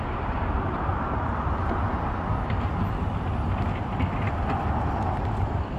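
City road traffic: cars passing with a steady low rumble of engines and tyre noise.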